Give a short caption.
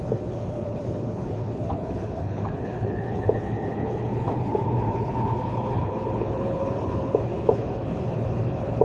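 Alstom Citadis 302 tram heard from inside the passenger saloon while running: a steady low rumble with scattered sharp clicks.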